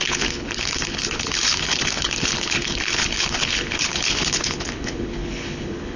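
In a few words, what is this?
plastic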